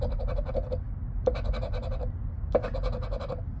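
A round scratcher tool scraping the latex coating off a Florida Lottery $500 Madness scratch-off ticket. It goes in rapid strokes, in three bursts with short pauses between.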